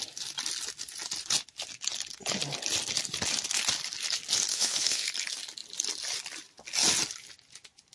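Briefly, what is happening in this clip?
Clear plastic protective bag crinkling as it is handled and pulled off a model airliner.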